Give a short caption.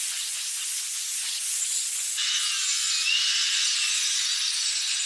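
Bauer cordless angle grinder with a flap disc grinding the side of a steel hammerhead clamped in a vise, cleaning up casting blemishes.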